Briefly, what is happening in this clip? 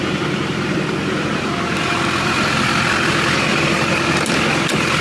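Duramax V8 turbo-diesel idling steadily in a Hummer H1, heard around the truck's body.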